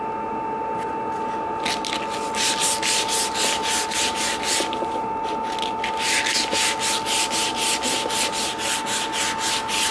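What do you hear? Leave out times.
Workshop machine running steadily with a high whine while the wooden scabbard is shaped.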